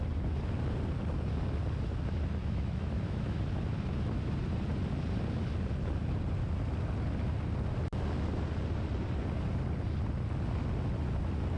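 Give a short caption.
Harley-Davidson Sportster XL1200R's 1200 cc air-cooled V-twin running steadily at a constant speed under wind rush on the microphone.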